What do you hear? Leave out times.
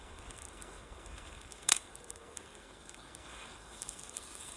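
Small fire of dry bracken tinder and thin twigs catching inside a teepee fire lay: quiet crackling and hissing, with a few sharp snaps.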